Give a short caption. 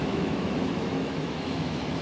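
Munich U-Bahn Siemens C2 metro train pulling along an underground station platform.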